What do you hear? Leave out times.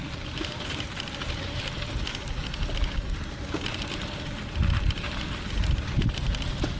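Tongsheng TSDZ2 mid-drive e-bike motor pulling up a dirt climb with a thin steady whine, under wind rumble on the microphone and tyre crackle over loose gravel.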